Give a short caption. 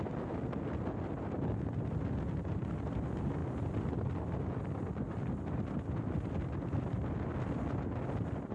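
Wind buffeting the microphone as a small aluminium fishing boat runs across a lake under power, with the steady hum of its outboard motor and water rushing along the hull underneath. The noise is loud and constant throughout.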